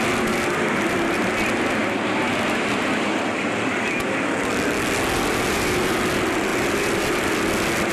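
A pack of figure-8 race cars running flat out around a paved short track, their engines merging into one loud, steady din, heard through a phone's microphone.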